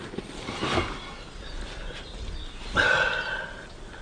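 An animal call: one drawn-out, pitched call lasting just under a second about three seconds in, followed by a fainter short note near the end, over a brief rustle about a second in.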